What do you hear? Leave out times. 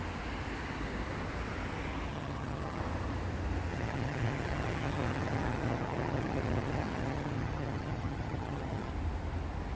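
City street traffic: steady road noise of passing cars.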